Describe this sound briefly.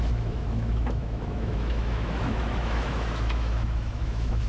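Wind buffeting the microphone and waves rushing along the hull of a sailing yacht under way, over a steady low drone from its inboard engine, which is running while the boat motors against the current.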